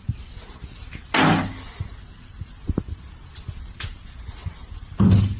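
Plastic toiletry bottles knocked about and tipped over by a cat's paw, clunking on a bathroom shelf. The loudest clunk comes about a second in and another near the end, with light taps between.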